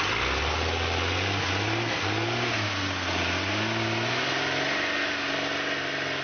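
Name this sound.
truck engine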